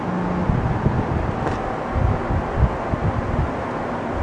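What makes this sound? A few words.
camera handling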